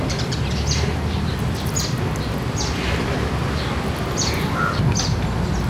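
Birds chirping outdoors: many short, high calls that drop in pitch, scattered irregularly, over a steady background hiss.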